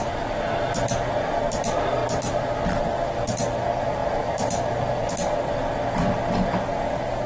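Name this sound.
clicks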